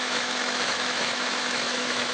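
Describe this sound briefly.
Electric hand blender with its mini chopper bowl attached, running steadily as it blends pesto ingredients.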